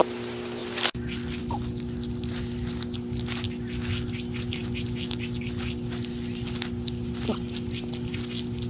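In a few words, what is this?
yard ambience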